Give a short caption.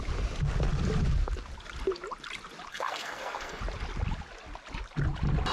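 Shallow seawater lapping and splashing against the rocks as a sea bass is let go from the hand and swims off, with wind gusting on the microphone.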